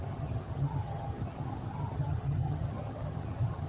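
A few faint computer mouse clicks over near silence: one at the start, one about a second in, and two in quick succession near three seconds.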